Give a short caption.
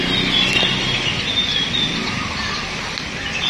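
Outdoor ambience with birds chirping and trilling, and a few short clicks.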